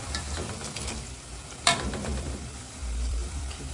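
Banana-and-cassava fritters deep-frying in hot oil, a steady sizzle, with a wire skimmer stirring them in the aluminium pot.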